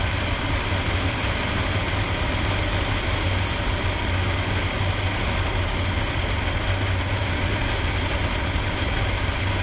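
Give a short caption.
Piper Cherokee's single piston engine and propeller droning steadily on final approach, heard from an outside-mounted camera with a constant rush of airflow.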